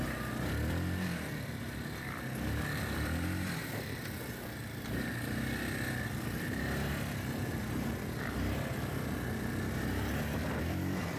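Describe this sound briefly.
ATV engine running under way over a rough dirt trail, its pitch rising and falling several times as the throttle is worked, over a steady hiss.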